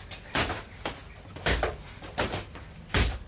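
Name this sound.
impacts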